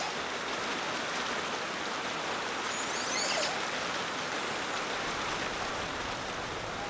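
Stream water rushing and splashing over rocks, a steady rush. Two brief groups of high chirps come through it, one at the start and one about two and a half seconds in.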